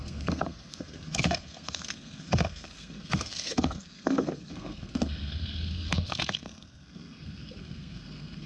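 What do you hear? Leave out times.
A block of ice frozen around a flashlight being knocked against brick paving and broken apart: repeated sharp cracks and clatters of ice.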